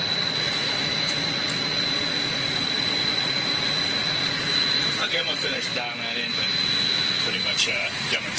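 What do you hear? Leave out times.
Steady running drone of a VFD-driven water booster pump motor, with a constant high-pitched whine over a low hum.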